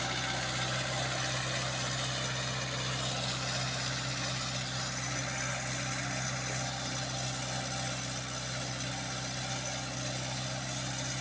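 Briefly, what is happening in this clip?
Compact tractor engine running at a steady speed as it pulls a multi-tine inter-cultivator through the soil.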